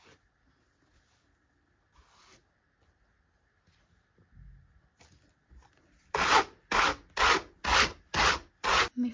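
Brush drawn over fibre on a blending board's carding cloth: a few faint strokes, then six loud brushing strokes at about two a second near the end, as the fibre is blended again.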